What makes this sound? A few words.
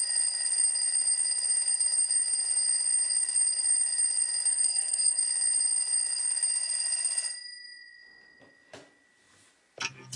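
alarm clock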